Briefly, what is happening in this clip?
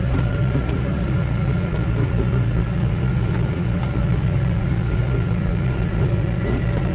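McCormick MC 130 tractor engine running steadily under load while pulling a disc harrow, held at a fixed speed by the hand throttle set to about 1700 rpm, heard from inside the cab.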